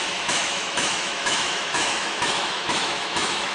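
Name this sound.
forging hammer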